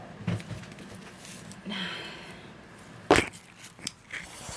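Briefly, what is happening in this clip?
Handling noise on a Boya BY-M1 clip-on lavalier microphone: fabric rustling and scattered sharp knocks and clicks as it is handled and clipped onto a shirt collar.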